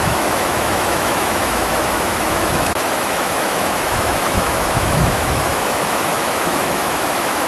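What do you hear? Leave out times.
River water rushing steadily over and around boulders in shallow rapids.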